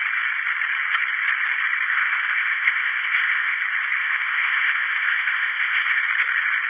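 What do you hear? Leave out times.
Radio static: a steady hiss of white noise from a radio tuned off-station, thin and without bass as through a small speaker.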